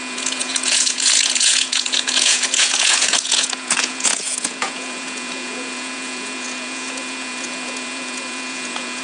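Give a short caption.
A foil trading-card pack being torn open and crinkled.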